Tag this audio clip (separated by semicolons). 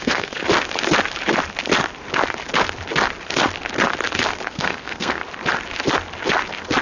aussen; concrete; crispy; crunchy; dirt; draussen; dreckiger; exterior; fast; field-recording; foot; footstep; footsteps; gehen; laufen; path; run; running; schnell; schritte; slow; steiniger; step; steps; stone; walk; walking; way; weg